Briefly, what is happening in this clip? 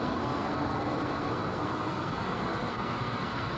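Steady outdoor rumble that slowly grows louder.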